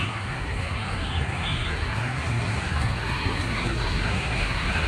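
Distant ATR 72 twin-turboprop airliner on the runway: a steady rush of engine and propeller noise that grows slowly louder, with a higher whine coming up about halfway through, typical of power being set for a takeoff roll.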